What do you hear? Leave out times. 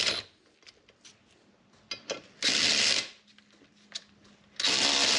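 Cordless electric ratchet (Ridgid) run in six short bursts.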